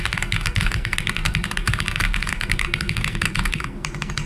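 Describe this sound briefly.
Fast, continuous typing on a Jris65 mechanical keyboard fitted with Ktechs S2 V2 Snow tactile switches, a brass plate, PE and case foam, a gasket mount and GMK doubleshot keycaps: a loud, dense stream of key clacks.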